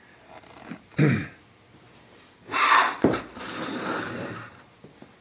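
A few short scraping and rubbing sounds of wood on wood as a drawer board is shifted into place on top of a wooden box, the loudest about halfway through, followed by about a second of softer rubbing.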